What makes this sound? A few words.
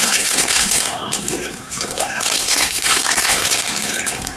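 card pack wrapper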